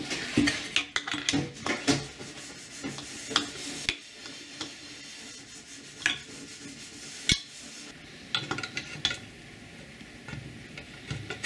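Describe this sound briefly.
Metal parts being handled and fitted by hand: a steel disc brake rotor, bolts and a hex key clinking and knocking against each other and against 3D-printed plastic hub parts, in irregular short clicks.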